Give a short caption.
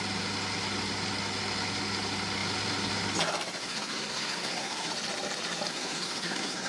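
Siemens dishwasher running.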